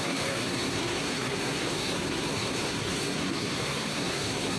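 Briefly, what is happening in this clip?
Steady rushing of sea surf washing onto the shore, an even noise with no separate events.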